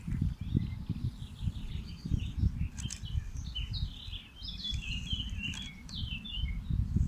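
Birds chirping, most busily in the middle stretch, over a low, uneven rumble on the microphone.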